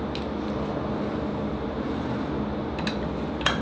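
Steady room hum, with a few sharp metallic clicks, the loudest in the last second, as a PCD diamond tool is fitted onto the concrete grinder's magnetic tool plate.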